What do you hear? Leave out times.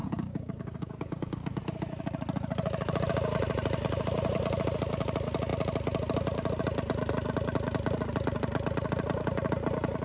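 Small-block minibike engines running and revving loudly.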